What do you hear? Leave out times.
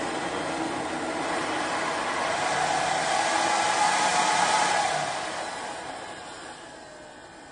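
Hair dryer's fan motor, run on its own variac, blowing air through the burning, overheated heater end.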